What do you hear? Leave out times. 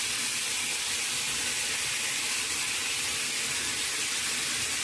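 Marinated chicken pieces frying in oil in a non-stick pan: a steady sizzling hiss, the chicken just put in.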